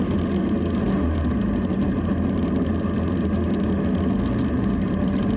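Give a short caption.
Outboard jet motor on a jon boat running steadily at speed over the water.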